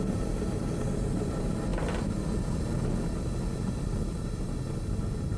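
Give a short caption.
Homemade propane forge burner, built from steel pipe and brass fittings, burning with a steady low rush of gas and flame on its first test firing.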